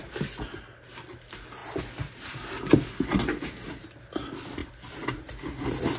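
Corrugated cardboard box flaps being folded open and handled: scattered soft scrapes and light knocks at irregular times, the sharpest about two and a half seconds in.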